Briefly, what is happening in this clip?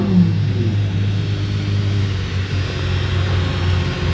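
Apollo Intensa Emozione's naturally aspirated V12 idling.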